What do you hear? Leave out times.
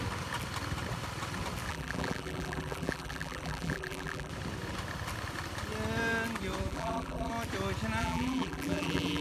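A small vehicle's engine running steadily while moving, with a low hum.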